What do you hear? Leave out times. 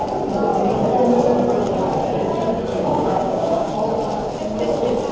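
A 7x7 speed cube being turned quickly by hand, its layers clicking and clacking in a continuous run, over a murmur of voices in the room.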